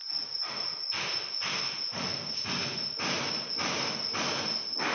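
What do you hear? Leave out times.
A steady, shrill insect trill, like a cricket's, runs throughout.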